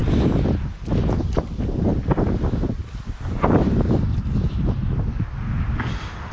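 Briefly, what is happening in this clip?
Wind gusting against the microphone in loud low rumbles that come and go, with water sloshing at the bank.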